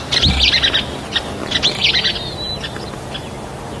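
Small birds chirping: a string of quick, high chirps and short whistled notes that die away after about two and a half seconds.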